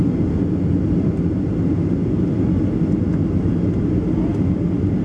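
Steady low rumble inside the passenger cabin of a Boeing 737-300 on final approach: its CFM56 turbofan engines and the rush of air past the fuselage.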